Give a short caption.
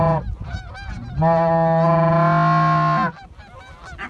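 A large flock of geese honking overhead, with many short honks throughout.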